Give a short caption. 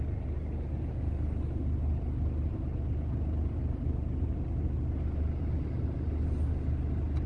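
Scania R tractor unit's diesel engine idling steadily, heard from inside the cab as a low, even hum.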